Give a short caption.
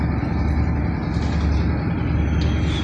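Steady low machine hum, with a few faint higher clinks now and then.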